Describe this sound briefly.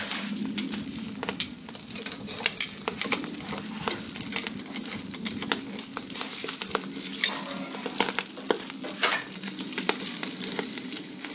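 Whole fish grilling on a wire rack over a charcoal clay stove: dripping fat sizzles and crackles on the hot coals, with many small clicks of metal tongs against the rack and fish.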